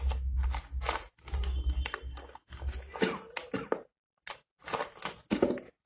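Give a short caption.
Clear plastic packet crinkling and tearing as it is opened by hand, a long run of quick, irregular rustles and crackles.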